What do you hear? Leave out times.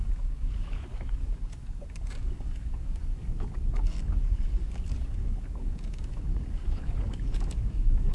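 Wind rumbling on the microphone over small waves slapping a boat's hull, with scattered short knocks.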